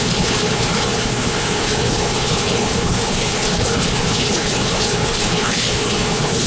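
Two dogs licking and smacking at peanut butter stuck in their mouths: small wet clicks over a steady hiss and hum.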